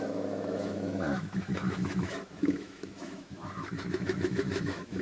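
Brown bear growling in several low bouts, the growls coming as fast pulses that fall in pitch.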